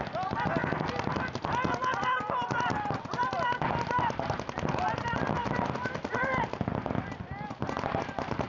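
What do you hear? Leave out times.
Paintball markers firing in rapid strings from several players at once, a dense run of quick pops. People shout and call over the firing.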